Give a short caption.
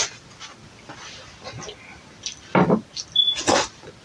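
Chewing and mouth sounds of a person eating close to the microphone: irregular short smacks and clicks.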